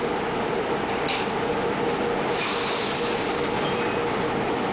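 Small lawnmower engine running steadily on 100% HHO (hydrogen-oxygen) gas, a fast, even rattle. A brief hiss comes a little over a second in, and a longer rushing hiss from about halfway through.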